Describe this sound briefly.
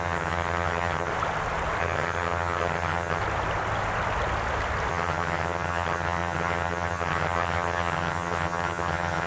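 Shallow river water flowing steadily over a stony bed.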